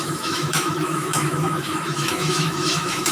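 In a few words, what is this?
spatula in wok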